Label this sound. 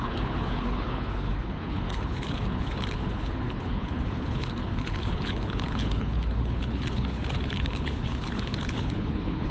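paper wrapper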